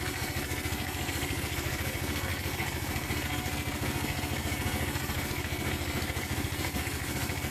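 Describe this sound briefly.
Sawmill machinery running with a steady engine drone.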